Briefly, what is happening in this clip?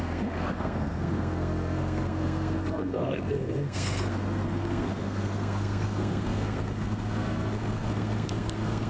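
125cc Sinnis Outlaw motorcycle engine running at a steady cruise under way, heard from the rider's seat.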